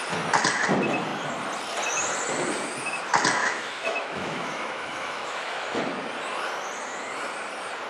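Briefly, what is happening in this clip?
Radio-controlled 2WD buggies racing on an indoor track: high motor whines rise and fall as they speed up and slow down, over a steady rush of tyres. Several sharp knocks come from cars landing jumps or striking the track boards.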